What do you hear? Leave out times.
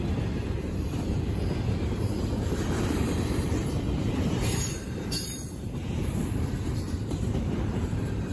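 CSX intermodal freight train's container and trailer cars rolling past close by: a steady, loud rumble of steel wheels on rail.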